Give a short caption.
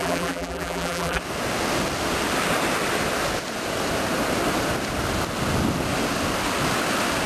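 Ocean surf washing steadily onto a beach, with wind buffeting the microphone.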